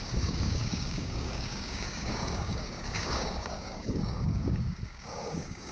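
Mountain bike descending a dirt forest trail at speed: wind rushing over the microphone and tyres rumbling over dirt and leaves, with occasional clicks and rattles from the bike over bumps.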